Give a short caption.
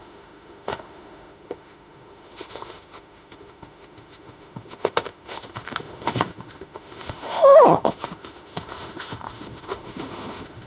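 Glued paper being handled in a handmade journal: scattered soft rustling, crinkling and light taps.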